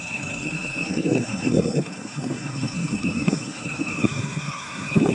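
Battery-powered ride-on toy Mercedes GL-Class driving along, its electric drive giving a steady high whine that dips slightly in pitch about three and a half seconds in, over an uneven low rumble from its plastic wheels on the wet road.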